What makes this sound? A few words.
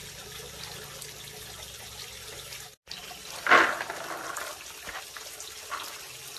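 running water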